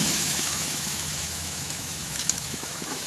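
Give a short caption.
Striped bass and bacon sizzling on a hot grill grate in a steady hiss.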